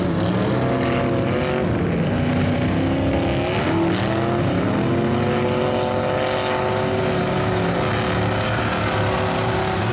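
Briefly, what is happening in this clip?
Engines of lifted 4x4 mud trucks revving hard at high rpm as they drive through deep mud, the pitch climbing and falling again and again.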